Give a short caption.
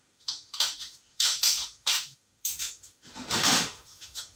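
Thin metal insulation-jacketing sheet worked with a hand tool and a hand-cranked roller: about a dozen irregular sharp metallic clacks and sheet-metal rattles.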